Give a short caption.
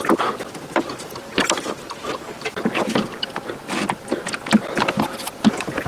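Small plywood parts being handled and set down on a cutting mat, giving scattered light wooden clicks and knocks.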